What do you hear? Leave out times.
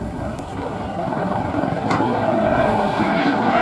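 Airbus EC120B Colibri helicopter in flight, its single turboshaft engine and rotors running steadily as it flies past.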